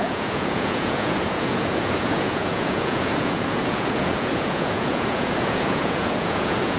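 Whitewater rapids of the Magog River rushing through a rocky gorge: a loud, steady rush of water.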